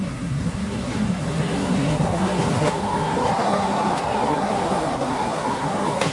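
Running noise of a moving sleeper train heard inside the car: a steady low rumble of wheels and bogies on the track. A higher, even hum comes up from about two seconds in, and the sound drops suddenly near the end.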